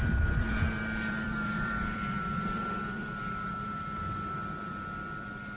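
Scale RC Yak 54 airplane's motor and propeller flying overhead: a steady high whine that slowly drops in pitch and fades as the plane moves away. A brief low rumble sits at the start.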